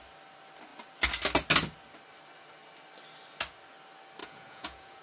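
Computer keyboard keystrokes: a quick run of several key presses a little over half a second in, then three single key taps spaced apart.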